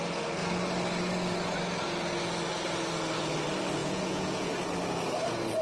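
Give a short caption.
Scania T-series truck's diesel engine running hard under full load as it drags a weight-transfer pulling sled, a loud steady drone.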